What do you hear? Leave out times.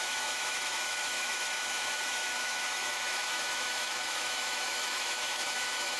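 Hair dryer running: its motor spins up to a steady whine of blowing air.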